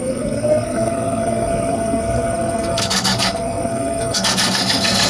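Wood lathe motor speeding up toward its 500 RPM setting: a rising whine that levels off about a second in and then holds steady. From about three seconds in, a turning tool cuts into the spinning oak bowl with a scraping, rasping noise that gets louder about four and a half seconds in.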